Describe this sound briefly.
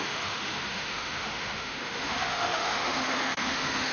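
A model electric locomotive and its coaches running on layout track: a steady, even rattle of small metal wheels on the rails with a light motor hum.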